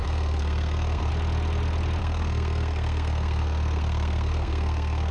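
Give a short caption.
Ford 8N tractor's four-cylinder flathead engine being started.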